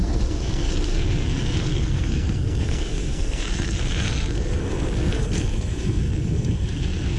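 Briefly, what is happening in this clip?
Mountain bike tyres rumbling and rattling down a dirt trail at speed, with wind rushing over the microphone.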